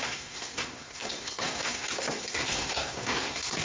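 An old plaster-and-reed ceiling being broken down with a long metal pole: irregular scraping and cracking, with bits of plaster and debris crumbling down in bursts.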